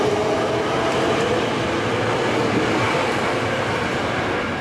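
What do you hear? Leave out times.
Hankyu 8300-series train's Toyo Denki GTO-VVVF inverter as the train accelerates away.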